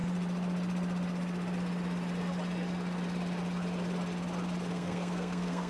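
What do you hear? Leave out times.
A loud, steady low hum that holds one pitch, over the general chatter of a stadium crowd.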